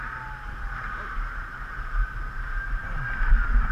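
Yamaha XT600's single-cylinder engine running at low speed while the bike rolls across grass, with a few heavier low thumps near the end.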